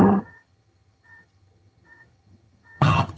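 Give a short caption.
Necrophonic ghost-box app playing through a phone speaker.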